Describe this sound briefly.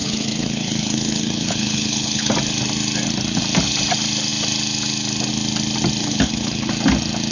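Hydraulic rescue-tool power unit running steadily while a Holmatro hydraulic tool works a car door, with scattered sharp cracks and snaps of metal and plastic as it bites.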